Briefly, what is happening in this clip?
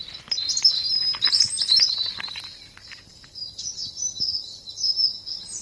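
Small songbirds chirping and calling in repeated short phrases, mixed with close crunching and rustling as frozen leaves, twigs and litter are picked up by a gloved hand.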